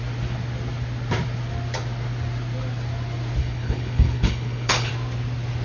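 Light clinks and knocks of a plate and dishes handled on a kitchen counter, a few short sharp ones, the loudest about four and a half seconds in, over a steady low hum.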